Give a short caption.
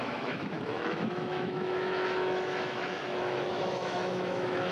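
Kolm four-stroke boxer engine driving the propeller of a radio-controlled Clipped Wing Cub model plane in flight. It runs steadily.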